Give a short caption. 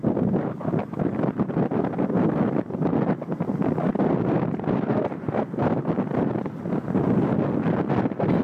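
Wind buffeting the microphone of a camera carried on a moving motorcycle taxi, mixed with the motorcycle's running and road traffic.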